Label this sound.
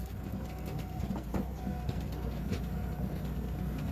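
firewood processor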